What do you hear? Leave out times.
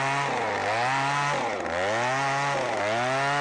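Oshima 2PS petrol earth auger's 54 cc two-stroke engine drilling a 250 mm hole.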